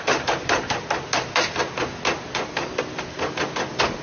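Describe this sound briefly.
Sharp taps of a hand on the John Deere L100 lawn tractor's fender as a decal is pressed back into place.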